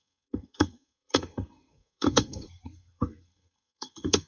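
Irregular clicks of a computer mouse, about ten over a few seconds, some in quick pairs.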